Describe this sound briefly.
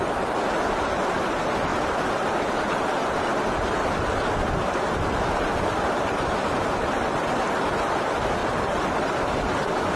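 Shallow river rapids rushing steadily over rocks, a loud, unbroken roar of water.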